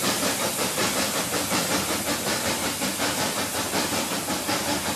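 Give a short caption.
1931 Sentinel DG6P steam waggon, rebuilt as a bus, driving under steam: its two-cylinder double-acting steam engine beats out a fast, even chuff over a steady hiss of escaping steam. The sound fades slowly as the bus pulls away.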